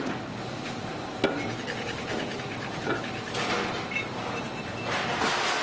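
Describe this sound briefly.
Wooden Springerle mold being rubbed with dusting flour and handled on a wooden bench: several brushing swishes and light knocks of wood on wood.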